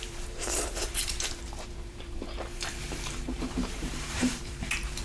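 A person chewing a mouthful of pho close to the microphone, with scattered small wet mouth clicks and smacks.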